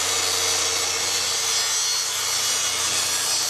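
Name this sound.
track saw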